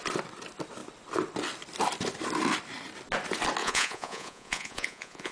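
Small cardboard watch box being cut and pried open by hand: irregular crinkling and scraping of cardboard and paper, with a couple of sharp clicks.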